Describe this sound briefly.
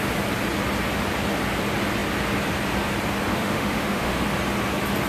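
Steady background noise: an even hiss with a faint low hum underneath, unchanging throughout.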